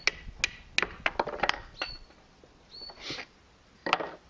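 Batoning with a bushcraft knife: a beech block strikes the knife's spine to drive the blade down through a stick. It gives a quick run of about six sharp wooden knocks in the first two seconds as the stick cracks and splits, then one more knock near the end.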